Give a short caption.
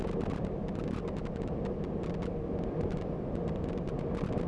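Steady drone of a bus cruising on a motorway, heard from inside the cabin: engine and tyre rumble with a faint steady hum and many light clicks and rattles.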